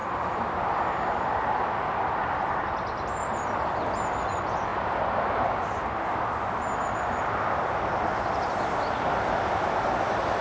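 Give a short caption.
Steady roar of road traffic crossing the bridge overhead, with short high bird chirps now and then.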